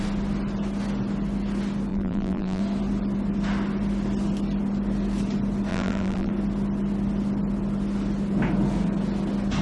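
A steady low hum, with a few faint soft rustles and shuffles now and then, as bedding is tucked and someone moves.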